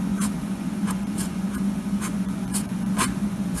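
Felt-tip pen drawing on paper: a series of short, faint scratchy strokes as a small box is sketched.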